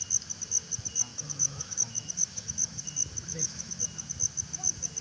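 Insects chirping in a steady, even, high-pitched pulse, about six or seven chirps a second, with faint murmuring voices underneath and a single click near the end.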